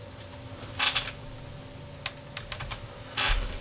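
A few irregular keystrokes on a computer keyboard as a search is typed, with a soft low bump near the end.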